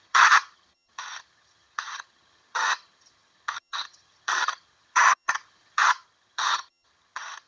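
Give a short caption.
Ghost box (spirit box) rapidly scanning FM radio frequencies for an EVP session.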